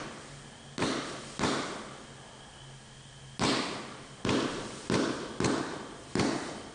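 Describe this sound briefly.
Black Cat Color War, a 48-shot 500 gram multi-shot firework cake, firing its tubes one after another.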